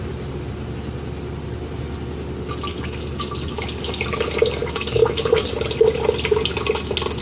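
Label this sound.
liquid pouring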